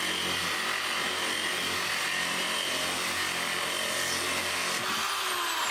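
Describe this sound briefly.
Corded electric drill with a hole-cutting bit boring a cable hole through a wooden drawer front.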